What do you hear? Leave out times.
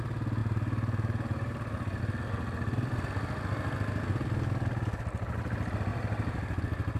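Yamaha Grizzly ATV's single-cylinder four-stroke engine running steadily at low revs as the quad crawls over a rocky trail.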